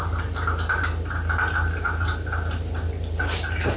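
Espresso trickling and dripping into a small glass from a hand-lever espresso maker as its arms are pressed down, heard quietly over a steady low hum.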